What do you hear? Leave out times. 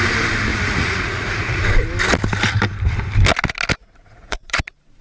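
Motorcycle engine accelerating and easing off, its pitch rising through the gears and falling again, under heavy wind noise.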